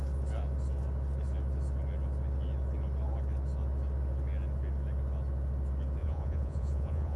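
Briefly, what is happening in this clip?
Bus engine and running noise heard from inside the cabin while driving, a loud steady low drone.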